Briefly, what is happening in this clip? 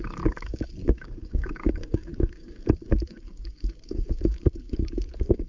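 Water sloshing and gurgling around a camera in a closed waterproof housing as it goes under and moves underwater.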